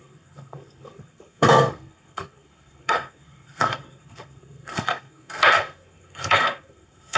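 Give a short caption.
Kitchen knife slicing shallots on a plastic cutting board.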